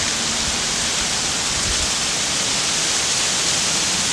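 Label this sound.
ambience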